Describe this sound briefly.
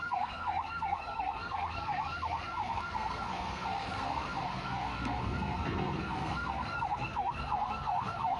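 A bus's reversing warning chirper.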